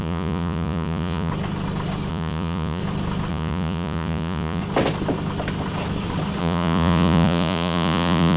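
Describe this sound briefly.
A motor vehicle's engine idling steadily.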